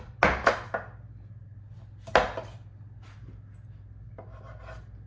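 Knife chopping through baked tandoori chicken, a few sharp, hard strikes: two close together about half a second in and another about two and a half seconds in, with lighter knocks between.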